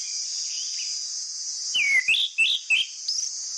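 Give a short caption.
Orange-headed thrush singing.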